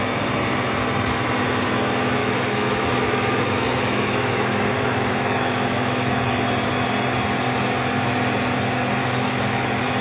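Caterpillar 320C excavator's diesel engine running steadily, with a constant rushing hiss over the engine note, while the machine smokes heavily from its engine compartment.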